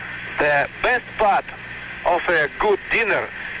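Speech: a voice talking in an old film recording that sounds thin and radio-like, with a steady low hum under it.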